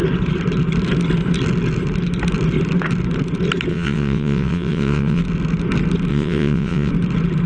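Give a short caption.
Wind and road noise on a bicycle-mounted action camera's microphone during riding: a loud, steady rush with a low drone underneath.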